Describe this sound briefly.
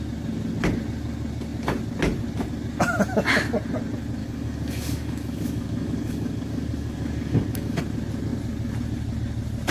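Fiat van's engine idling with a steady low hum.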